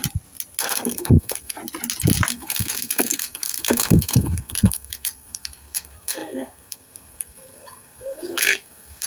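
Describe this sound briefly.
Palm kernels frying in an aluminium pot over a fire, giving a dense run of sharp crackles and clicks as they release their oil.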